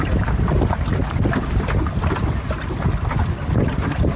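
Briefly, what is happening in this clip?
Wind buffeting the microphone, with small waves slapping and splashing irregularly against a boat's hull.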